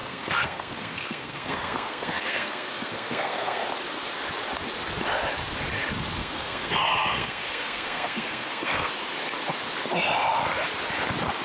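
Steady rush of a waterfall pouring close by, with a few short rustles rising above it twice in the middle of the stretch and again near the end.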